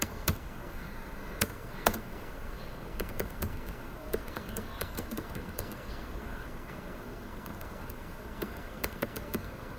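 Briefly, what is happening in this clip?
Computer keyboard typing: slow, irregular keystrokes clicking one at a time over a steady low hum.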